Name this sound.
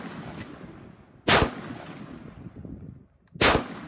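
rifle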